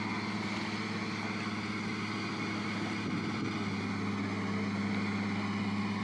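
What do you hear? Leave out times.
Acura SUV's engine working under load as it pulls a boat trailer up a launch ramp.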